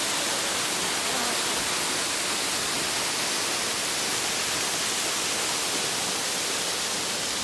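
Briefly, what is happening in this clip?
Waterfall.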